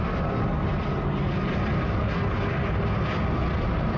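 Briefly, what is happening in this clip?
Jet engines of a Boeing 777 climbing out after takeoff: a steady rumble with faint whining tones that slowly fall in pitch as it flies away.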